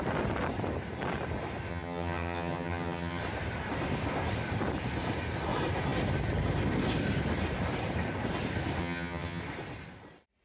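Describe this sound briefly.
An electric locomotive-hauled express with LHB coaches passes close at speed.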